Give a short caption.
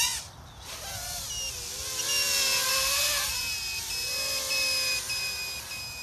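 Small 3-inch FPV quadcopter's 1105 6000kv brushless motors with 3025 props whining.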